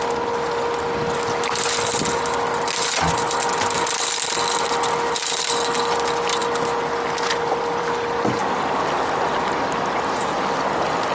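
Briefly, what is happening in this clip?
A hooked skipjack splashing at the water's surface beside a small boat.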